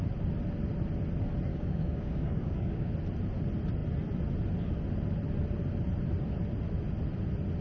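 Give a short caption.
Airliner cabin noise in flight: a steady low rush of jet engines and airflow with a constant hum over it.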